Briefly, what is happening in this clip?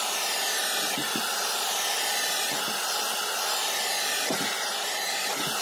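Handheld gas torch burning with a steady hiss as its flame is played over a wooden axe handle.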